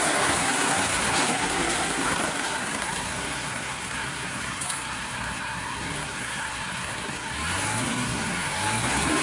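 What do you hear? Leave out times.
2006 New Holland TC55DA compact tractor's diesel engine running as the tractor drives.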